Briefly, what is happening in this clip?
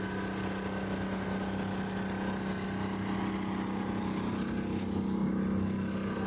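An engine idling steadily with a constant low hum.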